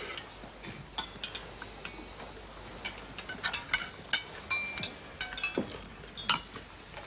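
Spoons clinking and tapping against soup bowls and glassware at a dinner table: soft, irregular clinks, a few with a brief ring.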